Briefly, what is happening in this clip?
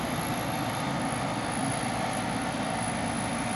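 Rice combine harvester's diesel engine running steadily under load as the machine cuts and threshes the crop.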